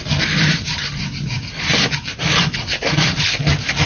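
A coin scraping the coating off a paper scratch-off lottery ticket in quick repeated strokes.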